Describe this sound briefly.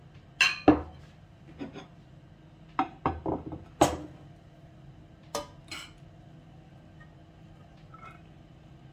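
Ceramic plates knocking down on a wooden board and a metal spaghetti server clinking against a plate as spaghetti is served. These are a dozen or so separate knocks and clinks.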